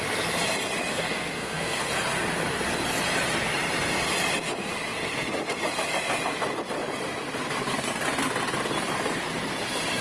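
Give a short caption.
Double-stack intermodal container well cars rolling past at close range: a steady loud rumble of steel wheels running on the rails, with a high wheel squeal coming and going.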